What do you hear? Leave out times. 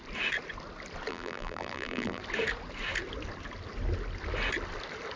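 Hooked steelhead splashing and swirling at the surface of a river, irregular short splashes over the steady flow of the water.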